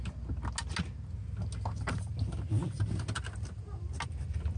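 Hands working at the wiring under a car seat: sharp plastic clicks and small rattles from the seat's connectors and frame. The two loudest clicks come close together about a second in, over a steady low rumble.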